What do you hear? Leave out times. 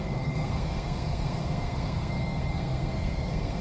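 Steady jet aircraft engine noise: a constant low rumble with a thin, steady high whine, unchanging throughout.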